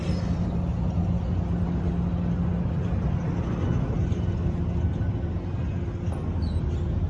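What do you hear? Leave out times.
Passenger coaches rolling slowly past on the rails: a steady rumble of wheels and running gear with a low hum underneath.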